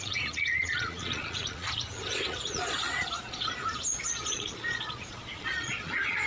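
Birds chirping faintly: many short high chirps and a few quick whistled slides in pitch, overlapping.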